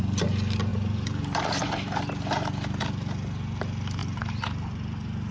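Metal kitchen tongs clicking and knocking against plastic tubs and rock specimens as the acid-soaked rocks are lifted out and set into water, a few separate knocks. Under them runs a steady low hum.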